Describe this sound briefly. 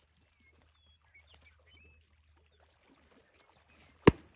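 A dog splashing into a pond and swimming out to retrieve a shot duck.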